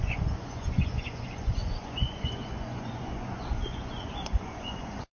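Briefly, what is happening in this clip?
Outdoor ambience of wind buffeting the microphone in irregular low gusts.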